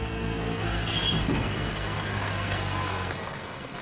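Street traffic: engines of passing vehicles running, with a steady low engine hum that fades out about three seconds in.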